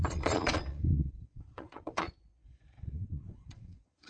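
Rustling and knocking as hands grip and work the alternator on the engine, with a few sharp clicks in between.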